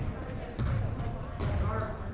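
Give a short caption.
Basketball game sounds in a gym: a ball bouncing on the hardwood floor, sneakers squeaking, and players and coaches calling out, all with the echo of a large hall.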